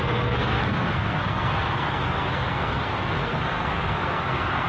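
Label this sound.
engine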